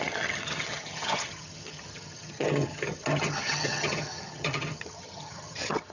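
Freshly boiled water poured from a plastic dipper into a basin of tapioca flour, then stirred with a metal spoon to scald the flour into dough. There are a few sharp knocks, about two and a half seconds in and again near six.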